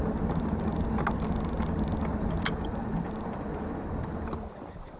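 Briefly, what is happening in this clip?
A boat motor running steadily as the boat moves slowly toward shore.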